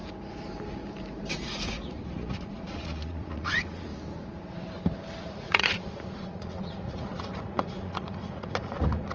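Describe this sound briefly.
Scattered knocks, clicks and rustles of close handling over a steady low hum.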